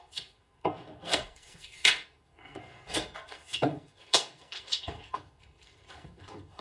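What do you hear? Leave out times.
Firewood being gathered and handled: a string of irregular wooden knocks and clunks as pieces of wood hit each other, with some scraping in between.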